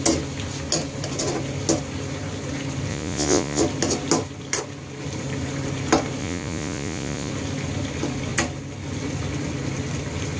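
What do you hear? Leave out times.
A long metal spoon stirring squid adobo in a frying pan, clinking and scraping against the pan at irregular intervals over the steady simmer of the sauce.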